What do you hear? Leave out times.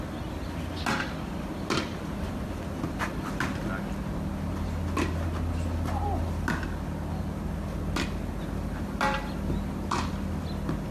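Ball being struck back and forth in a doubles rally.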